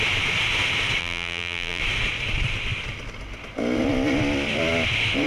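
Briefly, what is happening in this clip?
Dirt bike engine running hard under throttle.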